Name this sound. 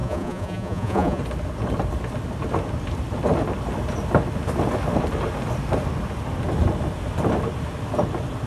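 handling noise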